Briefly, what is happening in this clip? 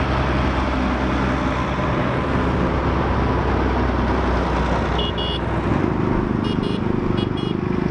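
Tractor engines running as a line of tractors drives past.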